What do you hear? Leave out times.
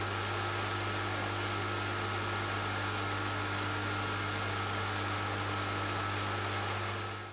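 Schaublin 102 precision lathe running steadily with a low hum and a few higher whining tones, turning a brass wheel blank to size.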